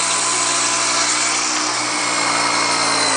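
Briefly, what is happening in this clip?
Lucas Mill swing-blade portable sawmill running: its engine drives the circular blade through a log.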